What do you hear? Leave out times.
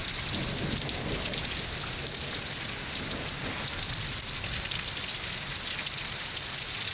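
Heavy rain pouring steadily.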